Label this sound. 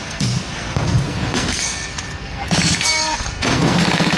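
machine gun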